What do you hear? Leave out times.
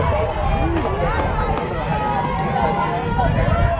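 Many overlapping voices of players and spectators calling out and chattering across a softball field, none of it clear speech.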